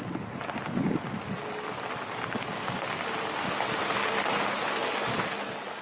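Jeep driving on a gravel road, its tyres crunching and popping over loose stones under a low engine hum, with wind noise on the microphone. The sound fades out near the end.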